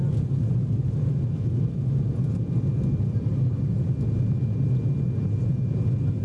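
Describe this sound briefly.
Steady cabin noise of an Embraer E195 airliner climbing after takeoff: its General Electric CF34 turbofans and the airflow make a low, even roar, with a faint thin whine above it.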